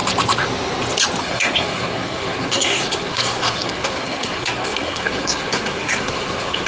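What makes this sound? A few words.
budgie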